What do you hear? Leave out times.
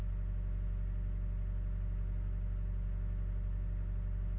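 Steady low engine rumble of a double-decker bus heard from inside the cabin.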